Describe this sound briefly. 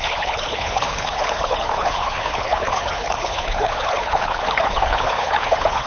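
Shallow, clear river water running steadily over and between limestone rocks, a constant rushing trickle.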